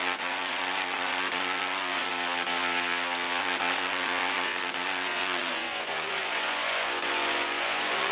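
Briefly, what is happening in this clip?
Dual-resonant solid-state Tesla coil (DRSSTC) firing long sparks with a loud, crackling buzz.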